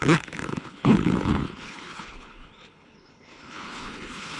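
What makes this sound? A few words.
sleeping bag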